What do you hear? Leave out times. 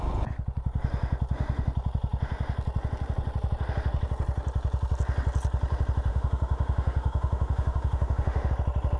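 Royal Enfield Himalayan's 411 cc single-cylinder engine running steadily while the bike rides a dirt and gravel trail.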